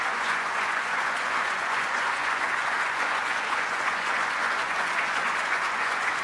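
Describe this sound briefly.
Large audience applauding: dense, steady clapping that swells up right after a speech ends and holds at an even level.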